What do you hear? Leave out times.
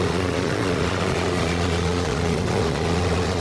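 Miniature park train running, heard from an open passenger car: a steady low engine drone over the rumble of the moving ride.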